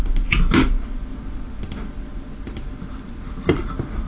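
Computer mouse clicking, a handful of separate clicks at irregular intervals, the loudest a little under a second in, over a faint low hum.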